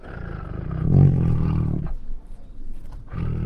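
A tiger roaring twice, deep and loud: one long roar over the first two seconds, then a second roar beginning about a second before the end.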